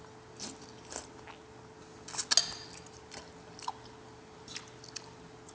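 Eating at the table: chewing and mouth sounds, with scattered light clicks of spoons and chopsticks against ceramic bowls, the sharpest pair about two and a half seconds in.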